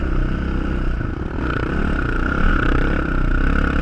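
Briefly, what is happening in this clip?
Sport ATV engine running and revving while being ridden over sand, heard from a camera on the quad, its loudness swelling and easing with the throttle.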